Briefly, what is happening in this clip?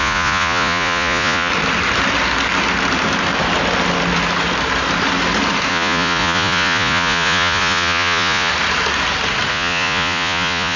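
Model trains running on the layout's track: a steady running noise of wheels on the rails and small motors.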